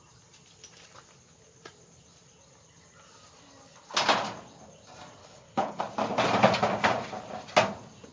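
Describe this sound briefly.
Broken brick and stone fragments scraping and clattering as a dog paws and noses through rubble.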